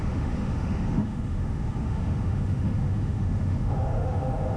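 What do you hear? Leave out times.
Steady rush of airflow and engine noise inside an Airbus A320 cockpit in flight.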